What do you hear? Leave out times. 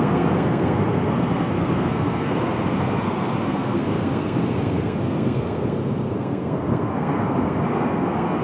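Ocean surf breaking and washing up a sandy beach.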